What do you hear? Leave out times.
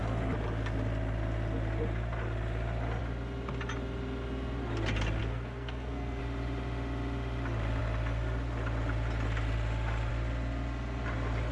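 Yanmar B37 mini excavator's diesel engine running steadily under load as the machine pushes soil and leaves with its dozer blade.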